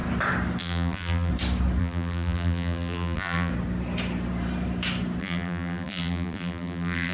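A series of short, sharp snapping clicks at uneven spacing: four about half a second apart near the start, then about eight more spread out over the rest, over a steady low hum.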